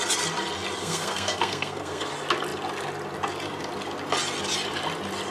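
A stainless steel ladle stirring sugar water in a stainless steel pot: a steady swish of liquid with a few light clinks of metal on the pot, as a pound of table sugar is dissolved into the warming water. A faint steady low hum runs beneath it.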